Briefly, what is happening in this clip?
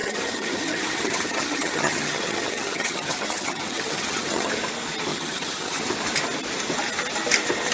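Automatic bottle-capping line running: a steady mechanical whirr with frequent light clicks and clatter as plastic caps are fed and jars are indexed and capped.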